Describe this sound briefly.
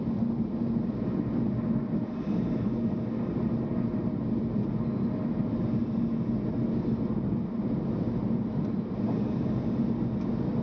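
Car driving at highway speed, heard from inside the cabin.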